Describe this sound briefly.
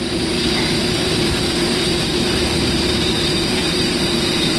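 Steady machine noise in a workshop, an even hum with a hiss, that starts and stops abruptly, heard while powered equipment raises a vehicle's axle.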